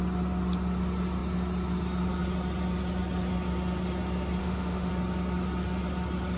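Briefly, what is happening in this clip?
Sullair 750HDTQ-CA3 portable air compressor's Caterpillar diesel engine running steadily with a constant hum.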